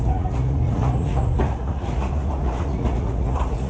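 Grapplers scuffling on foam mats: scattered soft knocks and scuffs of bare feet and bodies. Underneath runs a steady low rumble of background noise.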